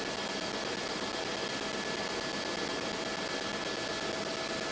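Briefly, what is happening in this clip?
Steady, even hiss with a few faint steady high tones running through it, with no change in level.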